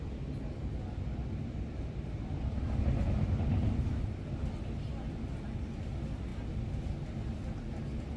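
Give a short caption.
Ride noise inside an Alstom MOVIA R151 metro car running into a station and slowing to a stop: a steady low rumble from the running gear.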